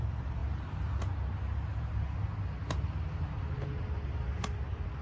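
Three short, sharp ticks about 1.7 seconds apart as a golf club brushes the turf mat at the bottom of continuous rhythmic practice swings, over a steady low background rumble.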